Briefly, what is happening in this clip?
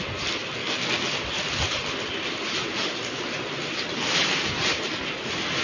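Plastic gift bag and cellophane-wrapped packages rustling and crinkling steadily as they are handled and packed together.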